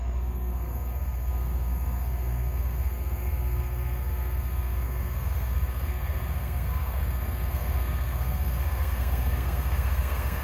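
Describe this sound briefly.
Loram rail grinding train running on the rails: a steady low engine drone under a hiss of higher noise.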